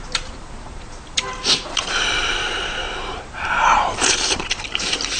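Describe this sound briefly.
A person slurping ramyeon noodles off chopsticks and chewing.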